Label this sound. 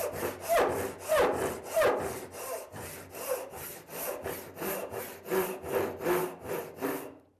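hand saw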